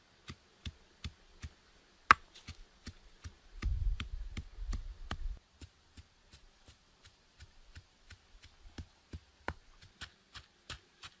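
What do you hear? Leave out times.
Pestle pounding in a stone mortar.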